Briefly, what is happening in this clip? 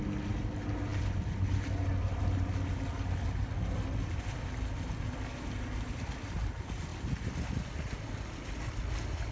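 Boat under way on engine power: a steady low drone, with wind rushing on the microphone.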